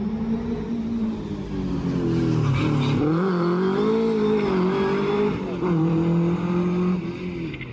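Rally car engine revving hard through a bend, its pitch dipping and climbing several times, then fading as the car drives away.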